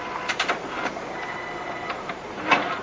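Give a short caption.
Sony UP-DR80MD video printer running its power-up homing sequence: clunky noises from the gearing, many irregular clicks and knocks mixed with short motor whirs as its multiple motors find their home positions. This is the check that the gears no longer bind.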